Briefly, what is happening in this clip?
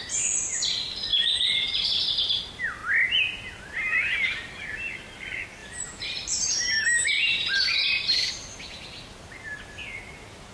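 Several birds chirping and singing in overlapping bouts.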